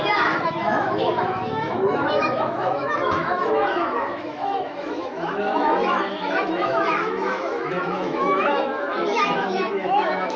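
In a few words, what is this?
children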